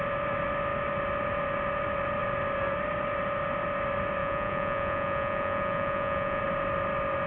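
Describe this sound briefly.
A drone's motors and propellers whining steadily in flight.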